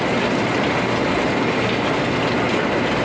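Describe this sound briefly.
Steady workshop background noise in a factory hall: an even hiss with faint light clicks and rattles.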